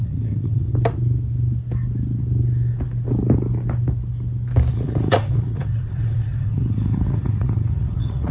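Domestic cat purring steadily, with a couple of light taps from handling; the purr stops abruptly just before the end.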